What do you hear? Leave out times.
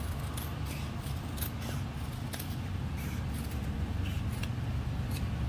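Scissors being handled, with faint rustles and clicks as leather is moved.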